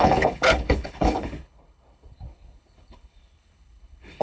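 A few loud knocks and thuds in quick succession, then quiet, then one more thud near the end.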